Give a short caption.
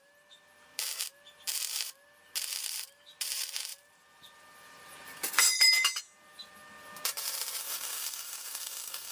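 Wire-feed (MIG) welder tack-welding 2x2 steel square tubing.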